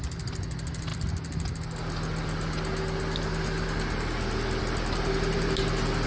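Steady low hum of a diesel engine idling, getting louder and steadier about one and a half seconds in.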